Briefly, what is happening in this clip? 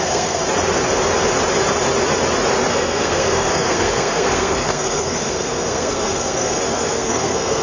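Steady jet noise of aircraft in flight.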